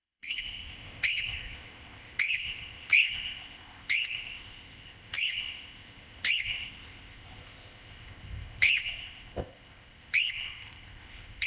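Cockatiel calling over and over: about ten loud, sharp whistled calls, each a quick rising-and-falling note, coming roughly once a second with a longer pause in the middle.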